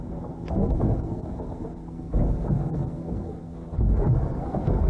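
Wind rumbling on the microphone and waves slapping against a small boat's hull, with three stronger low surges about a second and a half apart.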